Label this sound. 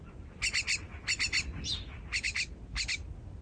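myna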